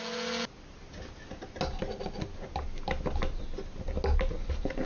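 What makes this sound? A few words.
rotary tool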